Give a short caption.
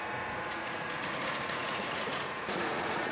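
A steady machine hum from the pressure-washer supply.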